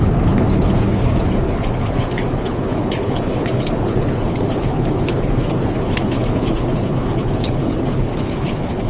M/S microphones and two hydrophones in the river. The rattling sound is from stones in the river.
Limburg, Nederland, 26 January 2022